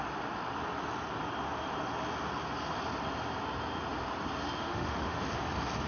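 Diesel engine of a rail-handling boom truck running steadily, its low rumble growing a little stronger near the end.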